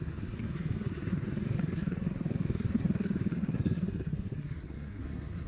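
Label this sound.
motorcycle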